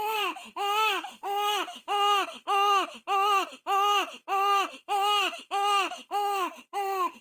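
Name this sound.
baby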